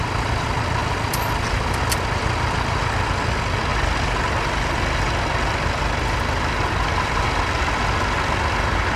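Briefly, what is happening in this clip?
Vintage tractor engine running steadily under load as it pulls a mounted plough through the soil.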